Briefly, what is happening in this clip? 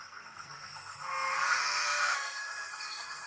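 Model Mantua 4-6-2 steam locomotive's Tsunami TSU-2200 sound decoder playing steady steam hiss.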